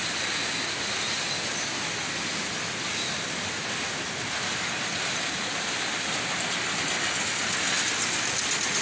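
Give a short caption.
Jute mill processing machinery running steadily.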